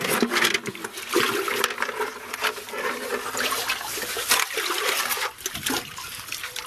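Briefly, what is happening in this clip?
Water pouring and splashing, with irregular clatter and knocks throughout.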